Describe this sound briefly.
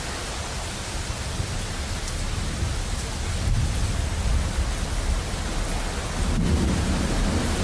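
Thunderstorm: steady rain hiss with rolling thunder that rumbles up in several long waves.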